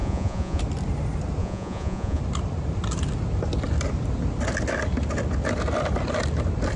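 A dog chewing a dry, crunchy treat: sharp crunches, a few at first, then coming thick and fast from about halfway through, over a steady low rumble.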